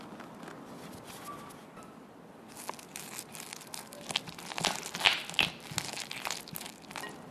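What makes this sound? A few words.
spatula mixing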